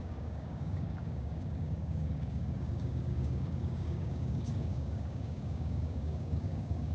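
Steady low rumble of motor traffic and running engines on a city street, with a couple of faint ticks.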